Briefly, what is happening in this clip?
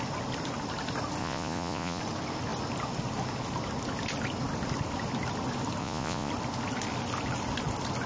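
Steady trickling and lapping of water against the aluminium hull of a G3 boat moving slowly along the bank, with a few faint clicks.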